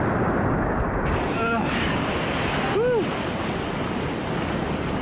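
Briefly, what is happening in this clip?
Whitewater rushing and churning around a kayak running a rapid, heard up close as a steady rush of water, with splashing against the hull and paddle.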